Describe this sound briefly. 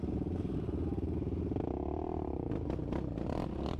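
Yamaha Raptor 700R's single-cylinder engine through an aftermarket exhaust, revving up and down as the quad is ridden, with repeated clattering knocks from the machine over rough ground.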